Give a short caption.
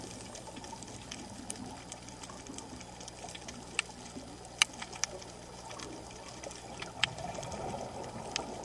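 Underwater sound through a diving camera's housing: a steady watery hiss.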